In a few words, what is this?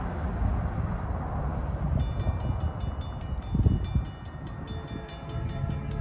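crossing bell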